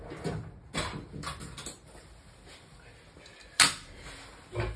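Scattered knocks and clicks of hand tools being rummaged through and handled while a screwdriver is fetched, with one sharp clack about four seconds in and a duller knock near the end.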